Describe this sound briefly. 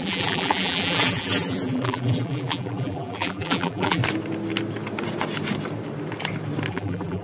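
Vinyl sticker sheet and its backing paper crinkling and crackling as they are handled and pressed onto a plastic motorbike body panel, with scattered small crackles.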